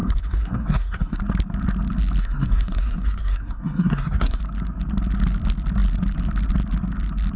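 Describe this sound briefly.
Mountain bike riding a dirt forest trail, heard through a helmet-mounted action camera: a steady low rumble with frequent short knocks and rattles from bumps in the trail.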